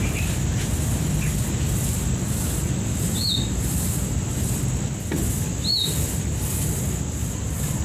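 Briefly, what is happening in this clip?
Steady high-pitched drone of insects such as crickets or cicadas.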